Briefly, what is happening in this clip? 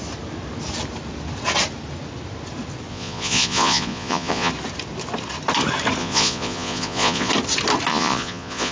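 Scattered clicks, taps and clatter of hands and tools working parts loose in a car's engine bay, as the intake air duct is taken off.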